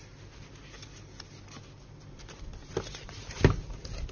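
Cardboard camera box being opened by hand: small scrapes and clicks of the end flap and packaging, with a light knock about three seconds in and a sharper, louder knock shortly after.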